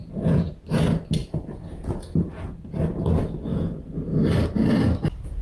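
A box cutter slicing through the packing tape on a cardboard box: a series of short, irregular, scratchy cutting strokes.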